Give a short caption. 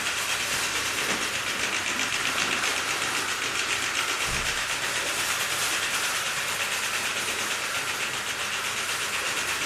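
Mamod SL2 live-steam toy locomotive running under steam with two wagons in tow: a steady hiss of steam with fast, even exhaust beats from its small cylinders.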